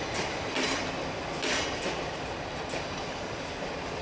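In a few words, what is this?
train wheels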